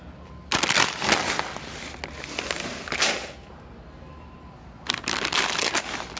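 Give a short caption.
Large plastic candy bag (Reese's Pieces) crinkling as it is handled, in two bursts.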